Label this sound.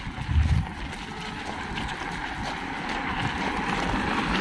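wind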